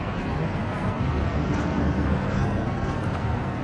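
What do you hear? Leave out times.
Steady low rumble of motor-vehicle engines and traffic.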